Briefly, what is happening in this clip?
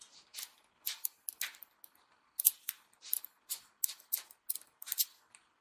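Small metal magnet balls clicking as they snap onto one another one at a time: many quick, irregular, sharp clicks while a chain of balls is wound into a flat disc.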